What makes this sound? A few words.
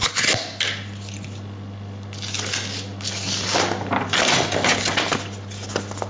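knife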